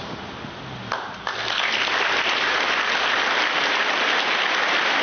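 A large hall audience of students applauding, breaking out suddenly about a second in and continuing steadily as many hand claps; before it, only low room noise.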